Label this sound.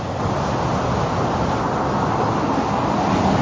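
traffic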